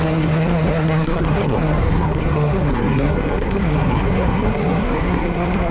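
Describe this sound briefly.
A car's engine hum and road noise heard from inside the cabin, loud and steady, recorded by a dashcam microphone. The engine's low hum shifts up and down in pitch a few times as the car drives along.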